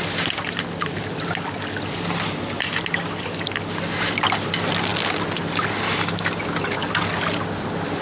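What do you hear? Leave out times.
Kayak paddle strokes: a double-bladed paddle dipping and pulling through calm water, with water splashing and dripping off the blades. Several sharp clicks stand out.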